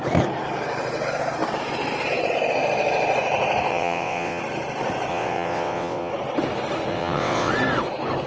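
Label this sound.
RC car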